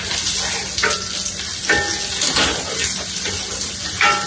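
Diced onions sizzling as they saute in a cast iron skillet, with a few scrapes and knocks of a wooden spoon stirring them against the pan.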